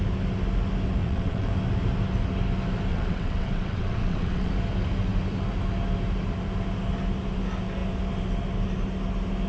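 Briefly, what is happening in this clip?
A PKP Intercity electric locomotive hauling a passenger train slowly past, with the rumble of the carriage wheels rolling on the rails under a steady electrical hum with two held tones.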